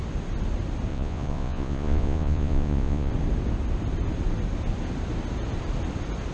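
Steady wind rushing and buffeting over the camera's microphone from the airflow of a paraglider in flight.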